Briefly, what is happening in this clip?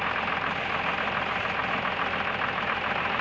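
The engine of a 1966 Case 930 tractor runs steadily throughout.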